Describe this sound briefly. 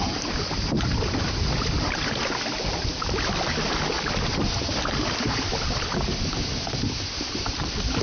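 Canoe paddles dipping and splashing in river water, with irregular knocks and a steady high hiss behind, and wind rumbling on the microphone.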